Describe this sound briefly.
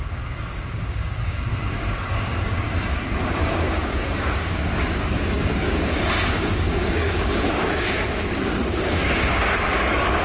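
Boeing 737 jet's twin turbofan engines at takeoff thrust.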